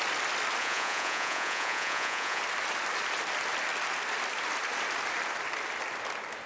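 Studio audience applauding, a steady dense clapping that fades out near the end.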